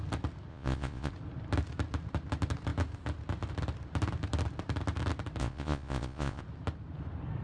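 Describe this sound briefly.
Closing barrage of a fireworks display.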